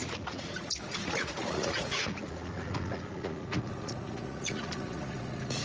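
A boat's outboard motor running steadily at idle, with water splashing and scattered clicks and knocks as a hooked coho salmon thrashes at the surface beside the boat. The biggest splash comes about one and a half seconds in.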